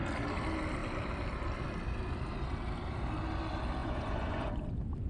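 Radio-controlled boat's motor running at full throttle as the boat speeds across the pond, a steady buzzing whine that starts suddenly and cuts off a little before four and a half seconds in. Wind rumbles on the microphone throughout.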